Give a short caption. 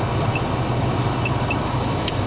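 Steady road and engine noise inside a car cabin at highway cruising speed, with a strong low hum. Faint, short high beeps come now and then at irregular intervals.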